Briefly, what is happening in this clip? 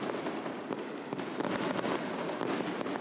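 Fireworks crackling densely and continuously, with many rapid pops.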